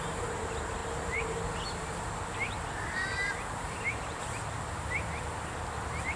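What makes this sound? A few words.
bird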